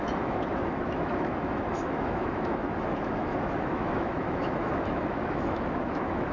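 Steady airliner cabin noise in flight: the even, continuous rush of engines and airflow. A few faint light ticks sound over it.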